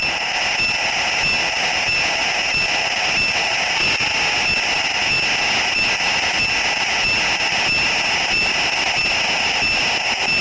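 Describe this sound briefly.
Model train's electric motor and gearing whining steadily close to the onboard camera's microphone.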